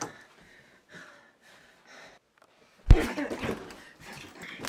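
Scuffling movement and breathing of people grappling, with one loud heavy thump about three seconds in, a second of rough shuffling after it, and a sharp knock near the end.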